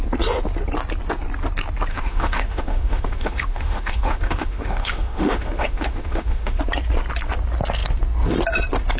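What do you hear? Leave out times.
Close-miked eating: wet chewing and mouth clicks with several louder slurps as long vegetable stems and sausage in chili oil are sucked in and chewed, over a steady low hum.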